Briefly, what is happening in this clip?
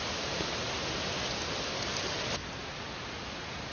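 Dry leaves rustling and crackling as a tent stake is worked into leaf-covered forest ground, over a steady rushing hiss.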